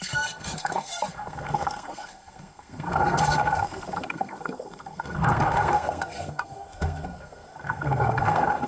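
Muffled underwater churning and rushing of water and bubbles as a great white shark thrashes against a dive cage, heard through an underwater camera. It swells in three loud surges of about a second each, roughly 3, 5.3 and 8 seconds in.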